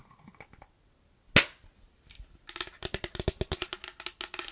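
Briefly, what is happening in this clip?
Rapid, light fingernail tapping close to a microphone: long acrylic nails clicking on a glass fragrance-mist bottle and on the metal mesh grille of a Blue Yeti microphone.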